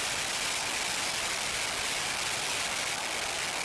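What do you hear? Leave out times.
Football crowd roaring in celebration of an equalising goal, so loud and close that the phone's microphone overloads and the cheering blurs into a steady hiss-like roar.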